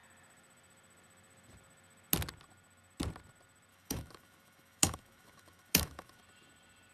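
Five loud knocks on a hard surface, evenly spaced just under a second apart, each with a short ringing tail.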